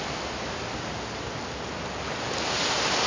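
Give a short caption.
Small waves breaking and washing up on a sandy beach.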